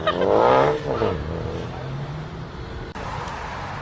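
Car engine revved hard while pulling away, its pitch climbing quickly and loudest in the first second, then falling as the throttle is lifted. Lower, steadier engine running follows.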